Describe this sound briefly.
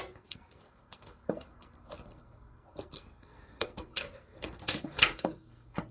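Scattered metallic clicks and taps as screwdrivers lever at a valve spring in a lawnmower engine block.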